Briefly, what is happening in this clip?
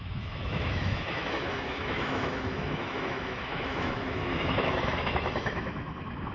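A JNR 169-series express-type electric multiple unit passes close by at speed.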